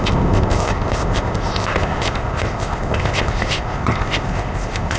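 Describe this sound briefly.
Pickleball rally: sharp pops of paddles striking a plastic pickleball at irregular intervals, with shoes scuffing on the hard court and fainter pops from other games nearby.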